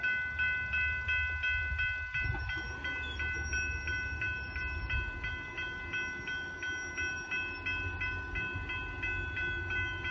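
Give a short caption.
Amtrak passenger train approaching: a bell rings steadily in an even pulse over the train's low rumble.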